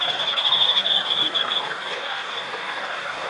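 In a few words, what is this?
cricket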